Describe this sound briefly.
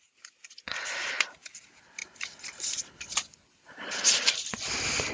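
Paper cards being shuffled and handled close to the microphone.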